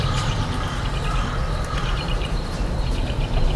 all the mornings of the ... - feb 17 2013 sun
17 February 2013, 09:08